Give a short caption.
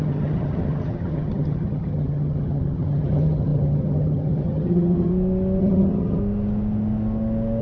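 Mazda RX-8's twin-rotor Wankel rotary engine pulling hard under acceleration, its pitch climbing steadily through one long pull, dropping.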